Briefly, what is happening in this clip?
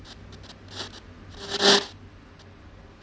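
Handheld spirit box (ANC-Mini sweep radio) scanning through radio stations: a low hiss broken by irregular short crackles of static, a few of them louder.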